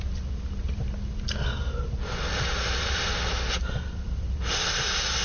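A person drawing long breaths of air through the mouth, twice, the second louder, to cool a mouth burning from extra-spicy noodles; a couple of small clicks in between.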